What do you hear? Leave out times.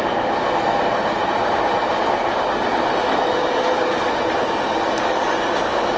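Electric passenger train running along the track: a steady rumble of wheels on rails with occasional clicks over joints.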